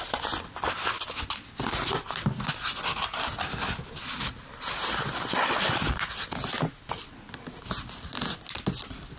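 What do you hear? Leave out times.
A5 copy paper crackling and rustling as it is folded by hand on a table.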